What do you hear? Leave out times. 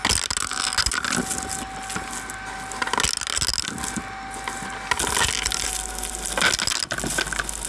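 Vacuum cleaner running with a steady motor whine while its crevice tool sucks up fluff and small debris from carpet; bits and coins crackle and rattle up the hose in loud irregular bursts.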